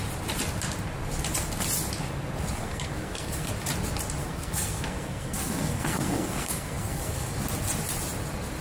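Unpacking sounds: a cardboard box, a paper leaflet and plastic bubble wrap being handled, with scattered short crinkles and taps and a louder rustle about five and a half seconds in, over a steady low hum.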